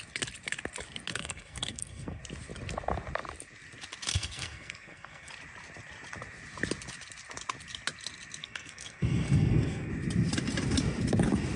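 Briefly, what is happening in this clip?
Titanium camp cookware being handled: a metal pot and lid clinking and rattling in short clusters.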